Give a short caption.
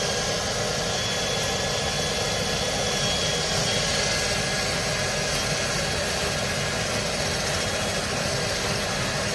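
Steady drone of dryer-vent cleaning equipment running, air driving packed lint out of a clogged dryer duct.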